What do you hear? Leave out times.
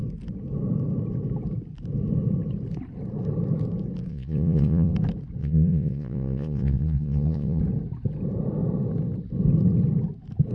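Muffled underwater noise picked up by a camera held under the sea while snorkelling.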